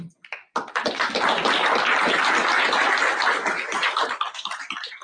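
Audience applauding: the clapping starts about a second in, swells, then fades away over about four seconds.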